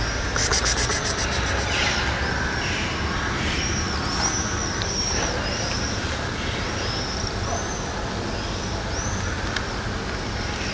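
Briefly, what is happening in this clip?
Outdoor bird sounds over a steady low background noise.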